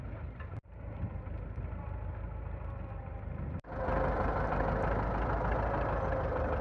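Belarus MTZ-50 tractor's diesel engine running steadily at idle. The sound breaks off briefly twice, about a second and a half and four seconds in, and after the second break it is louder, with a steady hum.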